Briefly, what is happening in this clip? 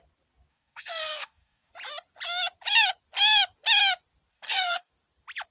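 Chinchilla kit squeaking to beg its mother for food: a string of short, high-pitched calls, each falling in pitch, coming in uneven runs with short pauses between them.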